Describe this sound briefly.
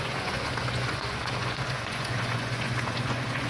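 Ground pork, hot dogs and freshly poured tomato sauce sizzling and crackling in a hot frying pan, with many small pops throughout and a steady low hum underneath.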